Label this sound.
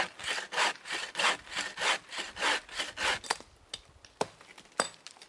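bow saw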